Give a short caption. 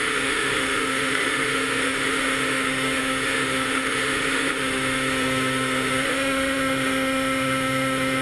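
Electric motor and propeller of a Zephyr FPV flying wing, heard through the onboard GoPro: a steady whine over a rush of wind.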